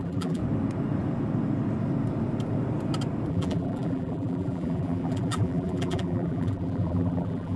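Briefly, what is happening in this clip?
Inside an airport apron bus driving across the tarmac.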